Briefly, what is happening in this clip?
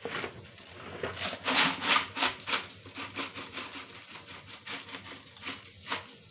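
Dry poha (flattened rice) flakes and peanuts poured into a metal kadhai, pattering and rustling as they land on the fried mixture and the pan.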